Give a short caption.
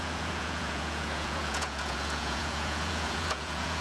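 Toyota LandCruiser four-wheel drive's engine idling steadily.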